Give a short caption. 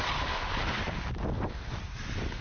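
Wind rushing over the microphone during a fast ski descent, with the continuous hiss and scrape of skis on packed snow.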